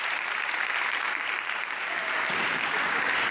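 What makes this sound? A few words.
audience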